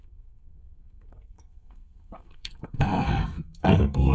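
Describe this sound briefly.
A man drinking water from a glass close to the microphone, with soft swallowing and small liquid sounds.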